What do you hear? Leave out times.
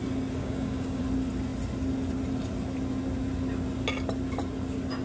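Restaurant dining-room background.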